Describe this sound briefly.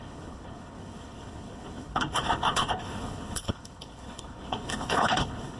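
Tableware being handled.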